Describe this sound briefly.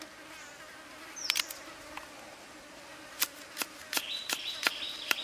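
Large knife slicing garlic and ginger on a thick wooden chopping block: sharp, irregular clicks as the blade strikes the wood.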